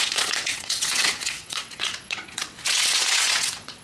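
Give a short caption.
Blind box packaging wrapper crinkling and crumpling as it is opened by hand.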